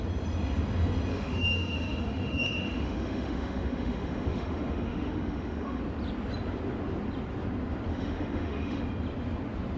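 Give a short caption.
N scale model grain train rolling past on the layout track.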